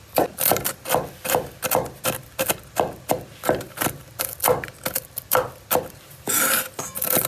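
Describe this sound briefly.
Kitchen knife chopping walnuts on a wooden cutting board.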